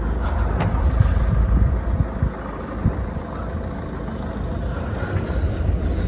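Steady low engine rumble of a heavy vehicle, running evenly.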